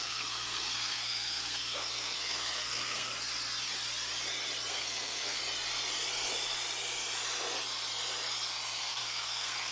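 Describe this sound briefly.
Air Shine Pro compressed-air wash wand blasting a steady hissing spray of soapy water onto a mini bike's engine and chain.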